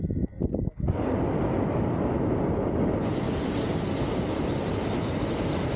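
Hot air balloon propane burner firing: a loud steady blast that starts abruptly about half a second in and holds, after a few low gusts of wind buffeting the microphone.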